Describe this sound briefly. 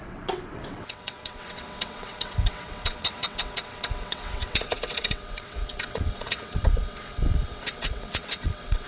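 Chef's knife chopping vegetables on a wooden cutting board: runs of quick knife strikes on the board, some heavier thuds among them, over a faint steady hum.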